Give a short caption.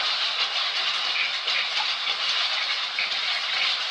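A steady, rain-like hiss, even throughout, with no voice over it.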